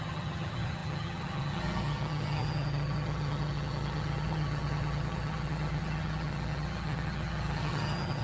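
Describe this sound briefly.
Big turbo diesel engine of a heavy wheeled machine running cold, with a thin high turbo whine over the steady engine note.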